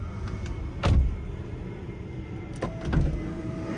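A 2021 Toyota Tacoma's door being shut from inside the cab: one loud slam about a second in. A softer click and knock follow near three seconds.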